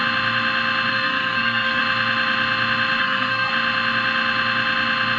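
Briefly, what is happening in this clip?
Underwater scooter (diver propulsion vehicle) motor running with a steady whine, heard underwater.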